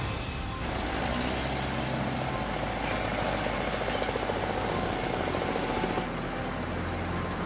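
Helicopter rotor and turbine sound, steady and loud, with a fast even pulsing of rotor chop through the middle; the sound turns duller about six and a half seconds in.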